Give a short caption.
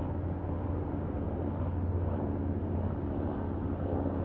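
Distant highway traffic.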